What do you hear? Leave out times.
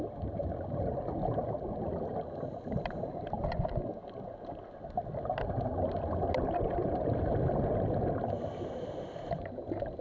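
Muffled underwater breathing.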